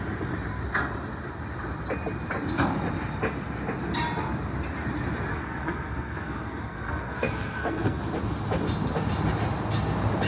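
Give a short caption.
Freight train of lumber-loaded centerbeam flatcars rolling slowly past, with irregular wheel clacks and clanks over the rails.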